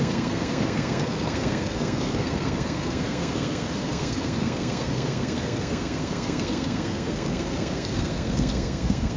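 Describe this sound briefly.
Rain falling steadily in a thunderstorm.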